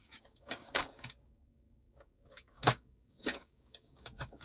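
Scattered light clicks and taps of a hand on the plastic bezel of a flat-screen LED TV, with one sharp click about three seconds in.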